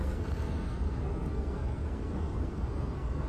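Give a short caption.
A campervan's engine idling while stopped: a steady low rumble with no change in pace.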